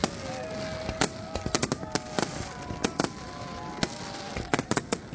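Aerial fireworks display: firework shells bursting in a rapid, irregular run of sharp bangs, several a second.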